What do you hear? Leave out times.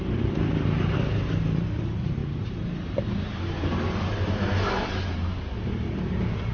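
Road traffic: motor vehicle engines running and passing close by, the rumble swelling a few times as vehicles go past.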